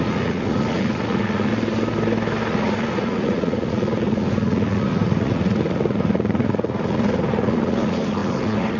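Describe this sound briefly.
Sikorsky S-76A helicopter taxiing on the ground, its twin turbine engines and main rotor running. The sound is a steady, even engine-and-rotor noise with a constant low hum.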